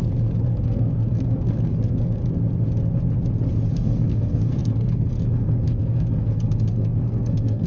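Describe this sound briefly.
Steady road noise inside a moving car on a wet expressway: an even low hum of engine and tyres.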